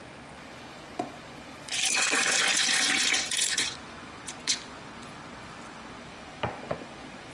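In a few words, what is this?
coffee machine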